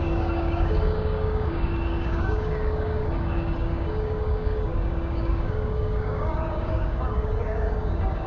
Kapellen, België - Sluitingsprijs Putte - Kapellen
the last cycling race of the year in Putte - Kapellen
waiting for "the peleton"
Kapellen, Belgium